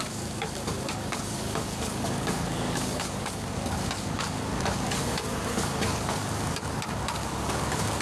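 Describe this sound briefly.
Metal picks clicking and tapping rapidly and irregularly against a takoyaki grill pan as the balls are turned in their moulds.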